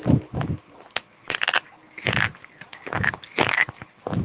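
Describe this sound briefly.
Slate pencil being bitten and chewed right at a close microphone: sharp, dry crunches at an irregular pace.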